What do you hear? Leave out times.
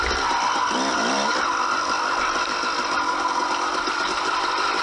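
Single-cylinder two-stroke engine of a 2007 KTM 250 XC-W dirt bike being ridden, its pitch rising and falling again and again as the throttle is opened and closed.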